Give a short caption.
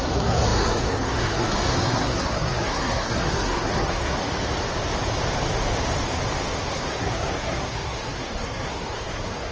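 Ocean surf breaking and washing over coastal rocks close by: a continuous rush of whitewater that swells and eases a little without pause.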